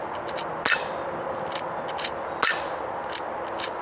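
Two shots from a Sig Sauer P320 .177 pellet pistol, powered by CO2, each a sharp crack, about two seconds apart. Fainter short ticks come between them.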